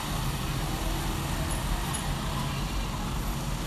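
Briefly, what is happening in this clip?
City road traffic: a steady rumble of car and motorcycle engines.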